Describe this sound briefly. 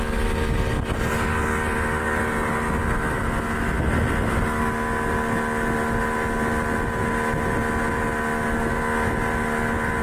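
Yamaha outboard motor driving a speedboat, running at a steady pitch, with the hiss of the wake and spray churning behind the boat.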